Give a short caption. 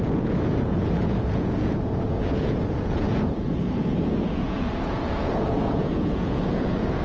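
Steady wind buffeting the microphone of a rider on a moving electric dirt bike, a continuous low rush.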